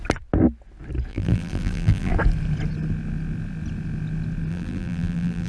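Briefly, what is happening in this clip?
Water splashing and sloshing against a sit-on-top kayak, with many knocks and bumps of gear handled against the hull.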